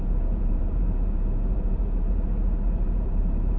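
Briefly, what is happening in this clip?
Steady hum and low rumble of a car's running engine, heard from inside the cabin.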